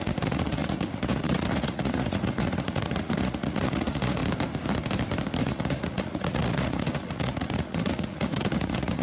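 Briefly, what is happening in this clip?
Hundreds of firework rockets bursting in a continuous barrage, their bangs so dense they overlap without a break.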